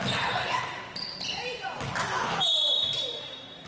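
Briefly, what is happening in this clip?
A basketball dribbling on a hardwood gym floor, with overlapping shouts and chatter from players and spectators, all echoing in the large gymnasium.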